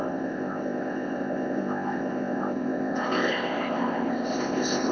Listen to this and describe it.
Sound effects > Other mechanisms, engines, machines
tram sounds emmanuel 8
23, tram